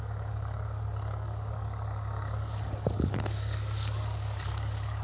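Steady low mechanical hum, with a short cluster of knocks and rustling about two and a half seconds in.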